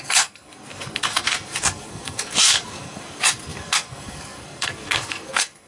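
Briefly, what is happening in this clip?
Irregular sharp plastic clicks and knocks from handling Makita 18V cordless drills and their Li-ion battery packs: packs clicked onto and off the drills, tools picked up and set down. The drill motor is not running.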